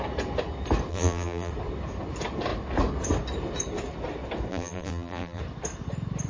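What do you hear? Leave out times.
Hiroden 1000-series Green Mover LEX low-floor trams running over street track on a curve.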